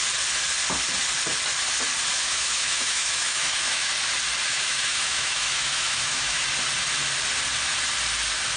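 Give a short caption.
Chicken strips sizzling steadily in hot olive oil in a nonstick frying pan.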